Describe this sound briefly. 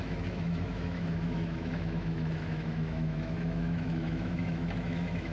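Hitachi Zaxis 130 amphibious excavator's diesel engine running steadily as the machine crawls along on its pontoon tracks.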